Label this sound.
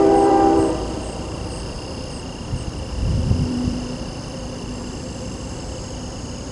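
train horn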